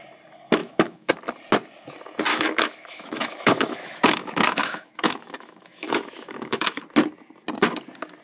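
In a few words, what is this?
plastic toys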